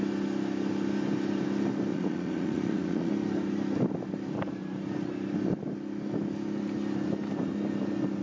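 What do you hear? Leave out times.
ATV engine running steadily while riding over rough grass.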